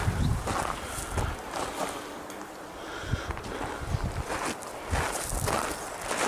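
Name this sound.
footsteps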